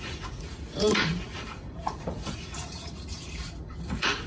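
A knife cutting an onion on a kitchen counter: a few knocks and clicks over quiet room tone, with one louder knock about a second in and a sharp click near the end.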